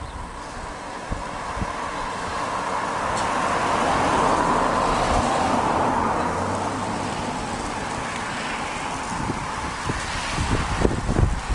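A road vehicle passing by, its tyre and engine noise swelling to a peak about four and a half seconds in and then fading away. Wind buffets the microphone throughout.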